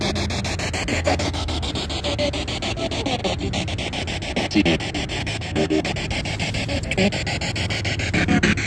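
Spirit box sweeping through radio stations: hissing static chopped into rapid clicks, about eight a second, with brief snatches of broadcast sound between them.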